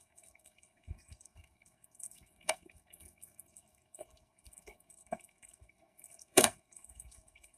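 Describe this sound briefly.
Sparse sharp clicks and taps at irregular intervals, a few of them louder.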